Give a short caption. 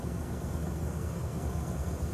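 Steady in-flight cabin noise of a Boeing 737-900ER, a low, even rumble of engines and airflow.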